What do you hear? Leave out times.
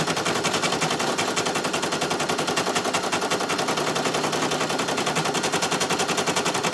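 Embroidery machine stitching steadily: a fast, even rattle of needle strokes that holds without change.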